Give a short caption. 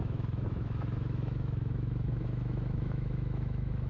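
Motorcycle engine running steadily while riding along a rough dirt track, with some gravel rattle.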